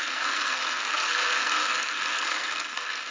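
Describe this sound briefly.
Ocean drum tilted slowly, its small beads rolling across the drumhead in a soft, wave-like rushing wash.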